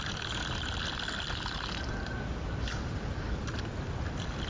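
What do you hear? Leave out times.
Kayak paddling.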